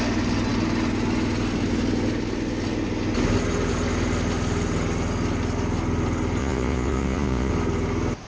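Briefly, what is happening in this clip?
A small boat engine driving a wooden river ferry runs steadily and loudly.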